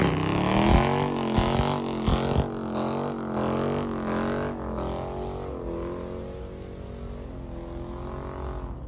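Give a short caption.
Car engine revving hard during a burnout, its pitch swinging up and down again and again over the hiss of spinning tyres.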